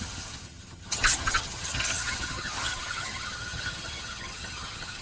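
Handling noise of ice fishing tackle: rustling and a few quick light clicks as a spinning reel and line are worked, with a small cluster of clicks a little after a second in.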